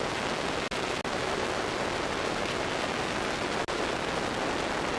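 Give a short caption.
Steady rush of wind noise on a motorcycle-mounted camera at road speed. Faint motorcycle engine notes show through, rising in pitch a few times.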